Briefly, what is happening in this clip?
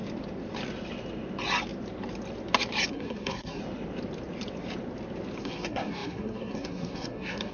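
Plastic forks scraping and clicking against the insides of paper takeout boxes, with chewing, in short irregular bursts. Under it runs the steady hum of the idling car and its fan.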